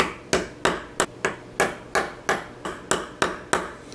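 Small hammer tapping repeatedly on a screwdriver seated in the seized barrel arbor screw of a pocket-watch movement, about a dozen sharp taps at roughly three a second, to shock the tight screw loose.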